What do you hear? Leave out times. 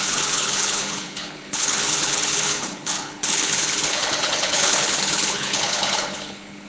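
Relays and switches of an electromechanical telephone exchange clattering in irregular spells of rapid clicking and buzzing, over a steady low hum.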